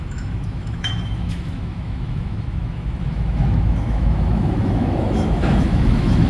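A steady low mechanical drone from a running machine, growing louder about four seconds in. Light metallic clinks from handling the tractor's fuel-filter housing, one about a second in.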